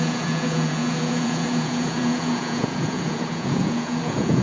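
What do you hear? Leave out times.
British Rail Class 170 Turbostar diesel multiple unit pulling away.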